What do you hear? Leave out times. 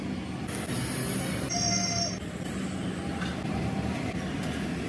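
Steady low rumble of background traffic noise.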